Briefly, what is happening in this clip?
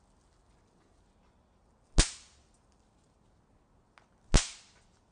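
Maxem P1004L 'Big Snaper' impact firecrackers going off on the asphalt, each a single sharp, very loud crack set off by the impact.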